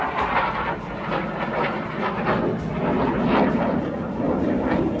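Jet engine noise from a fighter aircraft flying past overhead, loud and steady.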